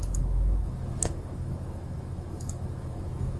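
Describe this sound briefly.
Computer mouse button clicks, scattered irregularly and often in quick pairs.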